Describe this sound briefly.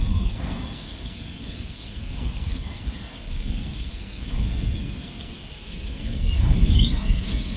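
Open-country ambience.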